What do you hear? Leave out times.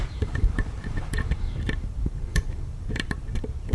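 Small irregular metallic clicks and ticks of a hook pick working the pin stacks inside an Abus Bravus 4000 euro cylinder held under tension, as the picker probes and sets pins one at a time. A few clicks stand out louder among many faint ones.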